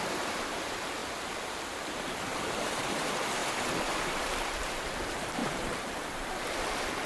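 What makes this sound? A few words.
ambient noise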